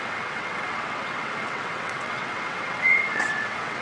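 A brief two-note high whistle-like chirp about three seconds in, the second note a little lower and longer, over steady background hiss.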